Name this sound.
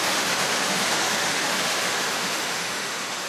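hiss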